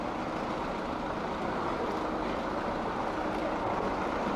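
Steady city street ambience: a continuous wash of noise, with a couple of faint knocks about three and a half seconds in.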